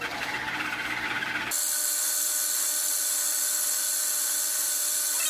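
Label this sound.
drill press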